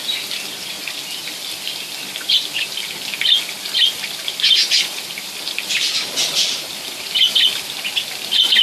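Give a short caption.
Budgerigars chirping.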